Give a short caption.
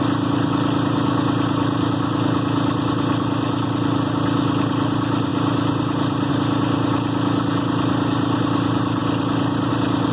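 Kubota B2650 compact tractor's three-cylinder diesel engine idling steadily.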